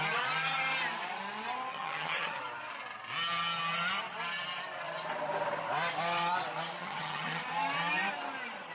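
Several 1:5-scale RC race cars' small petrol engines revving up and down together as they race through the corners, their pitches overlapping and rising and falling, with a steady lower engine note in between.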